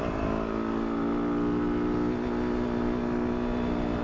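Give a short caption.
2022 Yamaha YZ450F's single-cylinder four-stroke engine under way.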